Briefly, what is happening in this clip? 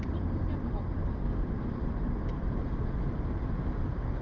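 Steady road and engine noise from a moving car.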